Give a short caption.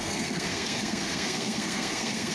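HLB electric multiple unit passing close by.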